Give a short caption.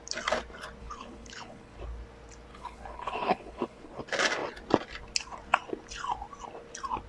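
Close-up crunching and chewing of refrozen blended ice: a long run of sharp, irregular crunches, coming in clusters with short pauses between bites.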